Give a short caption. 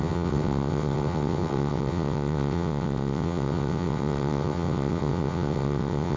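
Steady cabin noise of a moving car.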